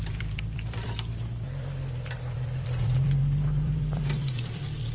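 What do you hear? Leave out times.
Toyota FJ Cruiser's 4.0-litre V6 engine revving up and down as the SUV forces its way through dense brush, with branches crackling and scraping against the body.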